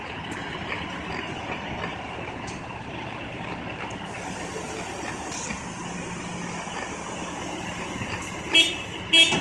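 Steady rumble of city street traffic, broken near the end by two short, loud vehicle horn toots about half a second apart.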